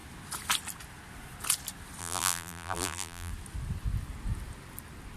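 Footsteps brushing through grass and reeds at a waterlogged bank edge, a step about every three quarters of a second, with a low rumble on the microphone around the middle.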